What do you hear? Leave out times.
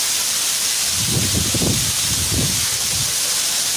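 Heavy rain.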